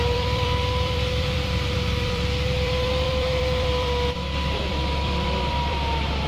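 Steady engine drone with a slowly wavering pitch over a broad hiss, with a brief dropout about four and a half seconds in.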